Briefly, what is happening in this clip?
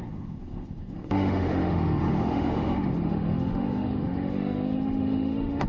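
Dirt bike engine heard close up from the bike while riding a muddy trail, revving up and down with the throttle.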